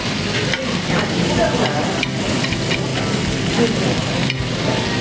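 Pork belly, kimchi and bean sprouts sizzling steadily on a hot grill plate, with scattered light clicks and scrapes of utensils stirring the food.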